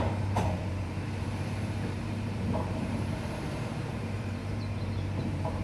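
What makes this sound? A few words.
jackhammer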